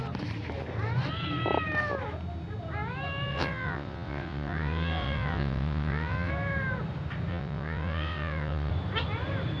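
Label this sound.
cat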